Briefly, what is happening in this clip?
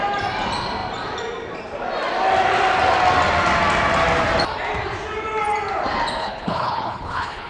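Gym game sound of a basketball game: a ball bouncing on a hardwood court, sneakers, and players' and spectators' voices in a large echoing hall. The sound jumps abruptly between short segments, with louder stretches of crowd voices.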